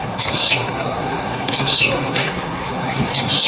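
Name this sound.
bird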